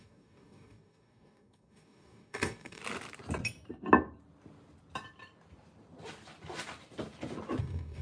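Kitchenware clattering and clinking as it is handled and set down, in bursts after a quiet first couple of seconds, with one sharp knock about four seconds in.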